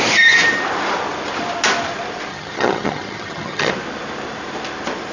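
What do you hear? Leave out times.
Mitsubishi Pajero SUV's engine running as it drives up and stops.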